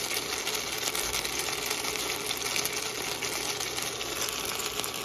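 Gyoza sizzling in oil and water in a nonstick frying pan on an induction cooker at high heat: a steady, dense crackle with a low steady hum underneath.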